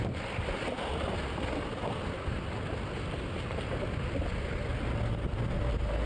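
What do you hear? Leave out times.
Steady rush of wind on the microphone of a handlebar-mounted GoPro while cycling.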